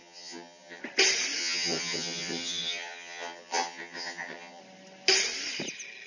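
Sliding compound miter saw cutting small pieces of wood twice: each cut comes in suddenly and then fades over a couple of seconds as the blade winds down. Between the cuts there are a few light knocks of wood being set against the fence.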